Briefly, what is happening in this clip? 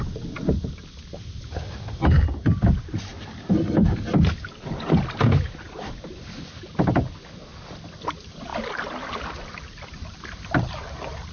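Kayak paddling.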